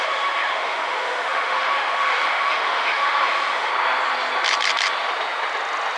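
Distant Arriva CrossCountry Class 170 Turbostar diesel multiple unit approaching, a steady hum of its engines and wheels on the rails over outdoor background noise. A few short high chirps come and go, and three sharp clicks follow close together a little past halfway.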